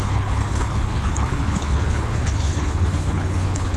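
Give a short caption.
A motor vehicle's engine running: a steady low rumble.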